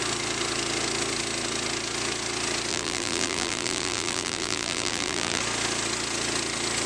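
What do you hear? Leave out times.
Woodland Mills HM122 portable bandsaw mill running: its gasoline engine drives the band blade through a log. The engine note shifts a few times.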